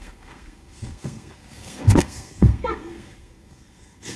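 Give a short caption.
Phone being handled and moved about.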